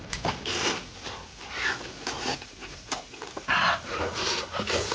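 Close-up eating sounds: biting and chewing a piece of fried, battered rib, with small lip-smacking clicks and a few short, noisy sniffing breaths, the strongest a little under four seconds in.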